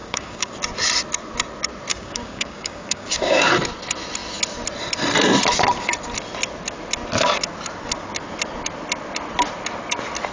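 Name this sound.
clock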